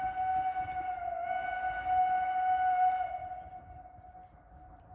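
Whistle of narrow-gauge steam locomotive no. 490,039 blowing one long blast at a steady pitch, fading away about four seconds in.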